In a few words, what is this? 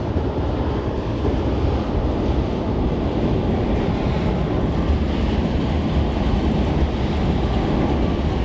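train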